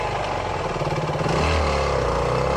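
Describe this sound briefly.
Enduro dirt bike engine heard from the bike itself while riding a rocky trail, the engine note rising and falling with the throttle.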